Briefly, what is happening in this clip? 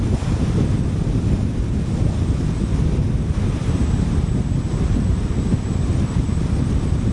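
Steady rumble of road and wind noise from a car driving along a highway at speed, heaviest in the low range and unchanging throughout.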